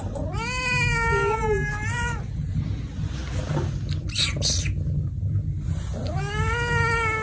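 A cat meowing twice, each meow long and drawn out, rising then falling in pitch.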